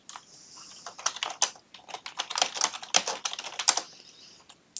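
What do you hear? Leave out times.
Computer keyboard typing: a run of quiet, irregular key clicks.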